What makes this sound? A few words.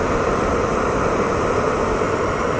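camping stove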